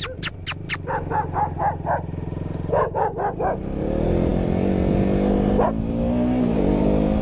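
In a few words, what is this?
dog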